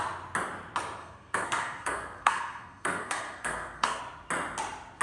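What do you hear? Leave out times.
Table tennis rally.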